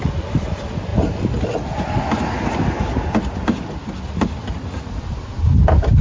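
Hand tools and metal suspension parts knocking and clattering while the small retaining nuts are worked off. There are a couple of heavy thumps about six seconds in.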